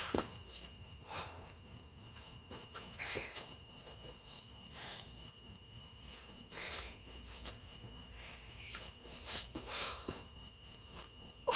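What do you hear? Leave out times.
Crickets chirping in a steady, high-pitched, regularly pulsing trill, with scattered soft knocks and rustles of movement over it.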